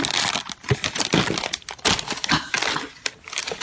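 Plastic packaging bags and tissue paper crinkling as toy pieces are handled and unwrapped, in irregular crackles with one sharp, louder crackle about one and a half seconds in.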